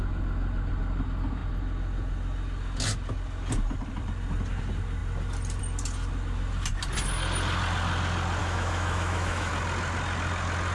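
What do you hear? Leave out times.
Massey Ferguson 6180 tractor with a straight-pipe exhaust running steadily under way, a deep engine drone heard from the cab.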